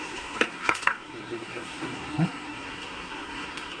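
A few quick clinks and knocks of metal kitchenware, a steel ladle scooping rice in a steel bowl and hands working in a large aluminium vessel, about a second in, with faint voices underneath.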